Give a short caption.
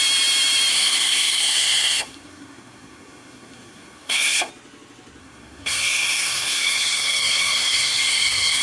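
Pneumatic air ratchet running under load, a loud hiss of exhaust air with a high whine that sags slightly in pitch as it spins.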